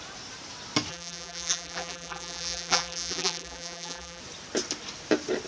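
Light scattered taps and rustles of hands handling a satin-ribbon flower on a wooden tabletop, with a quick run of small taps near the end.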